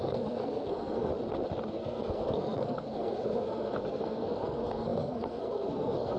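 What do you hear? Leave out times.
Plarail battery-powered toy train running along plastic track: a steady motor whir with the wheels rattling and scraping over the rails, and irregular clicks as it passes the track joints.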